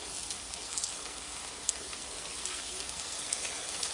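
Floured chicken pieces frying in shallow vegetable oil in a cast iron skillet: a faint, steady sizzle with fine crackles.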